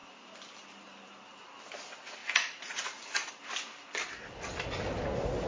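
Cardboard packaging being handled: scattered taps, clicks and rustles of a white product box and card. About four seconds in a louder, steady, low rushing noise sets in and continues.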